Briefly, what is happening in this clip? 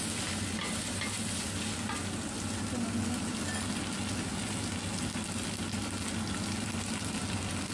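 Noodles, sausage and onion stir-frying in a stainless steel wok: a steady sizzle, with a wooden spatula scraping and clicking against the pan as the noodles are tossed.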